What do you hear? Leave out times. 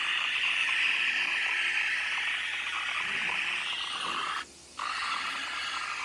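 Compressed-air powder-coating spray gun hissing as it sprays powder, switched on and off by the trigger.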